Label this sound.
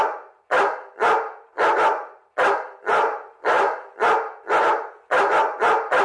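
dog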